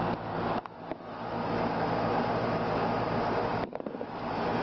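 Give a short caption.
High-voltage arc from a pole-pig transformer supply buzzing and hissing steadily with a mains hum, as it is drawn from a loudspeaker.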